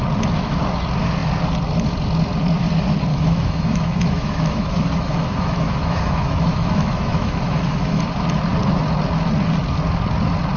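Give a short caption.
Road bicycle riding on asphalt: wind rushing over the handlebar camera's microphone with the steady hum of the tyres on the road.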